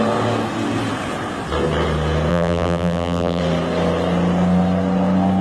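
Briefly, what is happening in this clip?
Heavy diesel truck engine with a straight-through open exhaust, pulling away and climbing through the gears.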